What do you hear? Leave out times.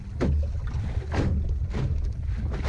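Optimist dinghy under sail in chop: water slapping against the hull at irregular intervals over a steady low rumble of wind on the microphone.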